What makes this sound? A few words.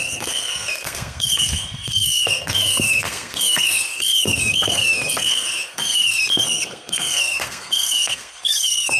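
fireworks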